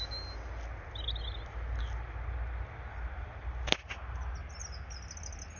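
Small birds chirping in short, high twittering phrases, several times, over a steady low rumble, with one sharp click about four seconds in.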